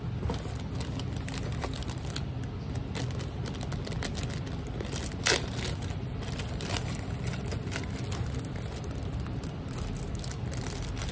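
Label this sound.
plastic wrap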